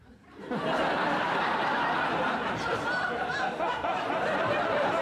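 Studio audience laughing hard, swelling up under a second in and holding loud and steady.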